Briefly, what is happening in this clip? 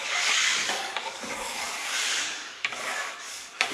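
Wooden stick scraping along a silicone sealant joint in a tiled corner.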